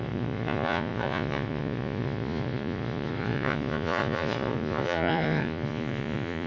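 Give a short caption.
Split air conditioner's outdoor unit running with a steady low hum from its compressor and fan.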